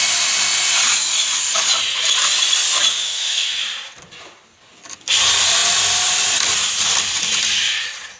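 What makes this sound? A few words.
electric drill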